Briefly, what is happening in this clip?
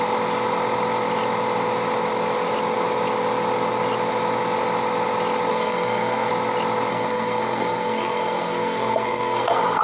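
Steady electrical hum with a couple of fixed tones, from the background of the call's audio line.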